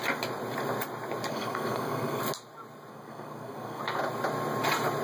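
Protective plastic film being peeled off a replacement laptop LCD panel as the panel is handled: scattered crackles and small clicks, with one sharp click about two and a half seconds in. A steady low hum runs underneath.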